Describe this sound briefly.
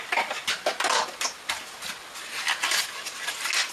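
Irregular small clicks and rattles of plastic and metal lamp fittings, a bulb socket and its parts, being handled and fitted by hand, with a few sharper clicks among them.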